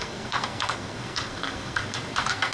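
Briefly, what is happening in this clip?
Computer keyboard typing.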